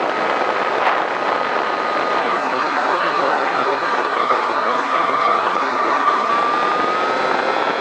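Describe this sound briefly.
Skywalker V6 FPV plane's 910kv brushless electric motor and propeller running in flight, heard from on board as a thin whine over a constant rush of air.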